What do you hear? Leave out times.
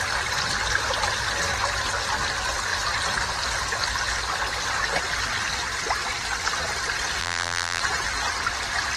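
Small garden-pond waterfall splashing and trickling steadily into a koi pond, with a few faint ticks scattered through.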